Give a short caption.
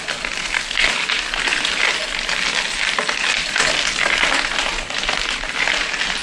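Footsteps and pushed bicycles crunching over a gritty floor: a dense, irregular crackle of small clicks with no steady tone.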